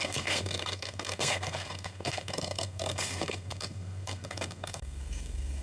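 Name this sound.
scissors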